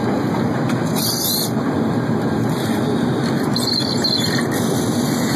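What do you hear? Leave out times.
Small hobby servo motors of a robotic arm whirring in short spurts as the arm swings and its gripper moves a plastic cup, with a few light clicks, over a steady background hum.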